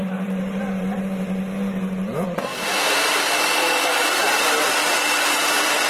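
A steady hum stops about two seconds in, and a steady rushing of air with a thin high whine takes over: an electric air blower running at the racing car on the grid.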